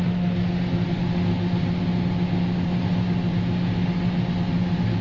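Combine harvester running while picking corn, heard from inside the cab: a loud, steady drone with a constant low hum.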